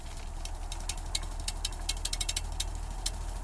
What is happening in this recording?
reel to reel tape machine start stop rewind nice end
machine, reel, rewind, start, stop, tape